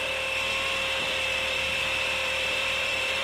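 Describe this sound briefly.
Blade 400 RC helicopter's electric motor and rotor running in flight, picked up by its own onboard camera: a loud, steady high whine held at one pitch over a hissing rush.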